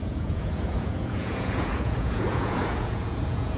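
Small waves washing onto a sandy shore, with wind rumbling on the microphone: a steady rushing noise that swells briefly past the middle.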